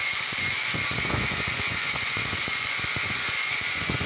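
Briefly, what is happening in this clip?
Angle grinder running with a steady high whine, its disc cutting into a rusted metal toilet mounting bracket.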